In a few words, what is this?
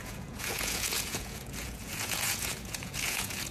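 bubble wrap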